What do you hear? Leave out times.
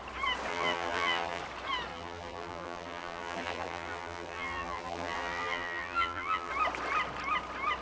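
Gulls calling in quick runs of short, repeated cries, coming in several bouts, over a steady wash of ocean waves.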